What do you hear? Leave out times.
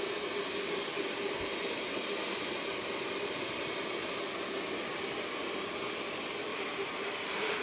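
Handheld electric air pump running steadily with a constant motor whine and rush of air, blowing air through the valve to inflate a vinyl inflatable horse jump.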